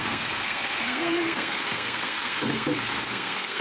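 Small labeo bata fish sizzling vigorously in a large pan of hot frying oil, freshly tipped in: a loud, steady hiss.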